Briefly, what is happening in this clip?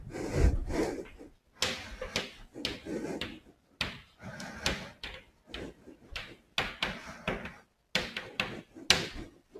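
Chalk writing on a chalkboard: an irregular run of light, quick taps and short scrapes as figures and letters are written, with brief pauses between groups.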